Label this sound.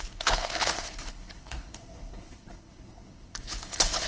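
card pack wrapper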